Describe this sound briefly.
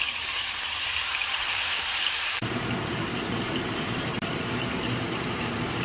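Pork belly frying in hot oil in a ceramic frying pan, with a loud, steady hissing sizzle.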